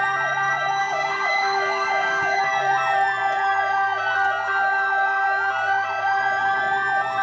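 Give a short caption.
Several ambulance sirens sounding at once.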